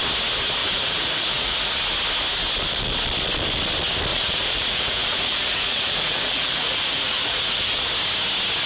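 Deliberately overdriven explosion sound: a continuous, heavily clipped roar of noise at full volume, with a harsh hiss high up and no let-up.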